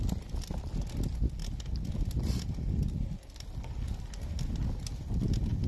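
Road bicycle tyres rolling and crunching over a gravel road on a climb, with scattered small clicks of grit, under a low uneven rumble of wind on the microphone.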